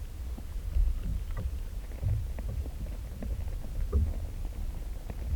Thorndon, Eye, Suffolk UK - decaying tree
Ganderwick is a small patch of woodland which in Celtic times was a lake with ferry crossing. This woodland is a haven for wildlife amidst vast industrial monocrops. Here is a vast tree in decay busy with hidden life.
Stereo pair Jez Riley French contact microphones + SoundDevicesMixPre3